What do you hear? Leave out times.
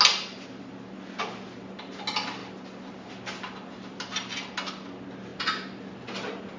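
Irregular metallic clinks and rattles of a fan shroud being worked by hand over a race car radiator's front mounts.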